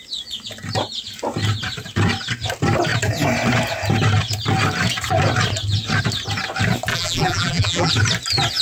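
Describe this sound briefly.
Chickens clucking, with scattered short clicks and knocks.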